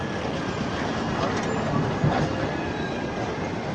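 Tuticorin–Mysuru Express passenger train rolling past, a steady rumble of its coaches on the track, with one louder knock just past halfway.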